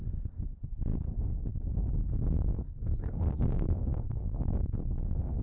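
Strong wind buffeting the microphone: a loud, low, gusting rumble that varies from moment to moment.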